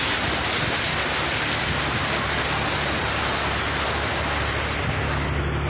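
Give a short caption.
Wind buffeting the microphone over the rush of water along the hull of a sportfishing boat under way, with a steady low engine drone underneath.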